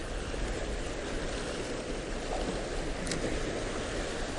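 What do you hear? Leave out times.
Small ocean waves washing and breaking against the boulders of a rock jetty, a steady rushing hiss, with wind buffeting the microphone as a low rumble.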